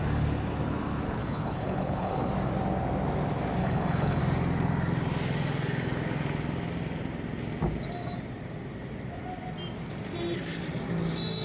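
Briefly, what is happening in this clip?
Road traffic passing close by: motor vehicle engines and tyres swelling and fading.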